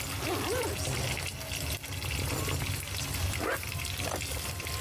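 Salmon steak sizzling in oil on a griddle pan over a portable gas camp stove, a steady crackling hiss. Two short, sharp, higher sounds stand out a little after the middle.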